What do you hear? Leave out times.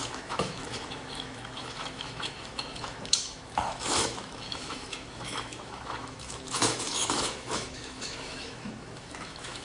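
Close-miked wet slurping and chewing of wide oily flat noodle sheets, in irregular bursts of loud slurps and mouth smacks.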